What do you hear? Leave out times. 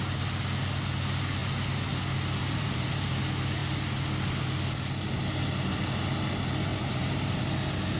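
Case International 1660 Axial-Flow combine running steadily while shelling corn: a constant low engine drone.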